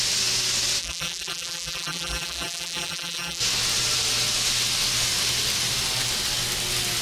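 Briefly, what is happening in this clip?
KATO E531 N-scale model commuter train running along the track.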